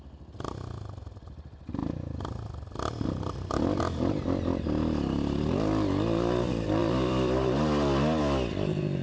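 Honda CRF 230 dirt bike's single-cylinder four-stroke engine opened up in steps and revving hard as it climbs a steep slope, its pitch rising and wavering near the end. A few sharp knocks in the first few seconds.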